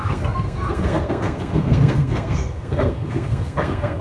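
Running noise of a Taiwan Railways Tze-Chiang express train heard from inside the carriage: a steady rumble with scattered clicks from the wheels on the rails.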